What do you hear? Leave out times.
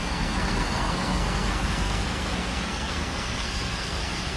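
City street traffic noise, a steady roar of passing cars and trucks with a low hum underneath.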